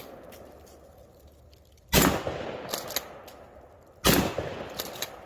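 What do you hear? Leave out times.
A shotgun firing 2¾-inch low-brass #7.5 birdshot: three shots.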